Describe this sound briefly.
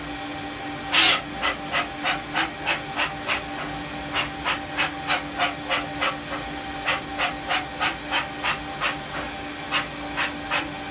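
Solder paste stencil printer running with a steady hum, over which come short hissing puffs of air.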